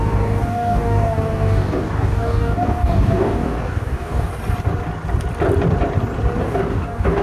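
Caterpillar 312B excavator's diesel engine running under load with a wavering whine over it as the machine swings and works its bucket. A few short knocks come in the second half.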